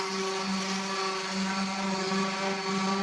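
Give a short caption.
A woodworking power tool's electric motor running at a steady, unchanging pitch, its loudness swinging slightly as it works.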